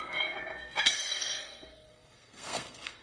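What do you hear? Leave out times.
Steel parts clinking and clanking with a bright metallic ring as a U-bolt and its hardware are handled and fitted on a truck's camelback leaf-spring suspension.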